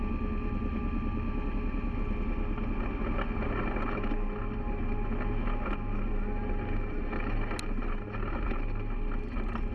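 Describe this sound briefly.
Quad bike (ATV) engine running at a steady low speed as it rolls down a rocky dirt trail.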